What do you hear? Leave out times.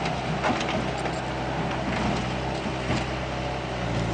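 Bobcat T300 compact track loader's diesel engine running steadily under load while its steel bucket scrapes through broken driveway rubble, with scattered clatters and knocks of chunks shifting.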